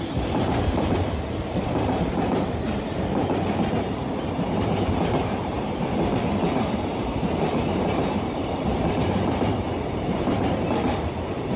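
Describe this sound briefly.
A long freight train of container wagons passes at speed, its wheels clattering over the rail joints in a regular run of clacks over a steady rumble.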